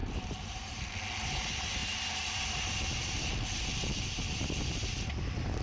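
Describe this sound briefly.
Strong wind buffeting the microphone.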